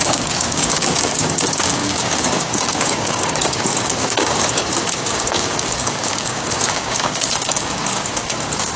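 Rain pattering on wet asphalt pavement, a dense, even crackle of drops with a few sharper ticks about four and five and a half seconds in.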